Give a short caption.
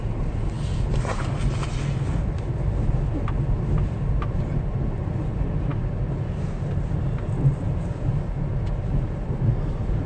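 Steady low rumble of a car's engine and tyres heard from inside the cabin while it moves slowly, with a few brief faint noises over it.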